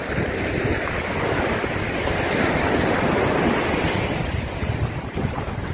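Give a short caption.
Small sea waves breaking and washing up a sandy beach, with wind buffeting the microphone.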